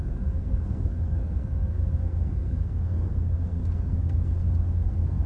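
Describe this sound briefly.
Steady low rumble of an AVE Series 103 high-speed train running at speed, heard inside the passenger cabin, with a faint steady hum over it. A few faint clicks come late on.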